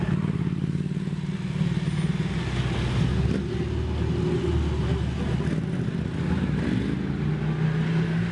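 Ferrari 488 Pista's twin-turbo V8 running at low revs as the car pulls slowly away, a steady low engine note with a slight rise in pitch near the end.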